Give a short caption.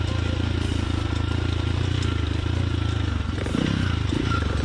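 Small trail motorcycle engine running under way.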